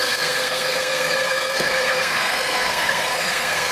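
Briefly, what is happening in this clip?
Homemade table saw driven by a salvaged water-pump electric motor, running steadily as its circular blade rips a thin strip of wood.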